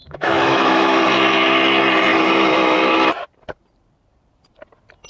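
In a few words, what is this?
cordless drill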